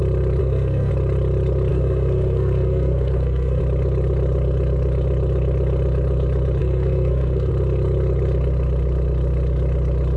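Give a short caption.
Dodge Neon's four-cylinder engine idling, heard at the tailpipe as a steady, dull exhaust note.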